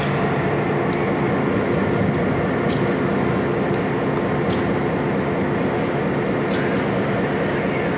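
Diesel locomotive idling with a steady low hum, broken by about four short high-pitched hisses a couple of seconds apart.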